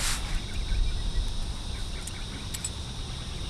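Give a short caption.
Insects chirring steadily over a low rumble of wind.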